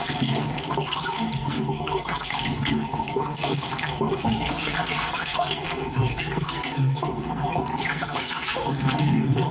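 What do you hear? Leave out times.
Two sharp knocks.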